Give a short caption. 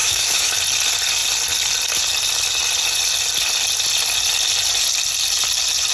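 Ginger-garlic paste frying in hot ghee in a steel wok.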